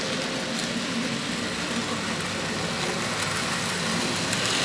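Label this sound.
model train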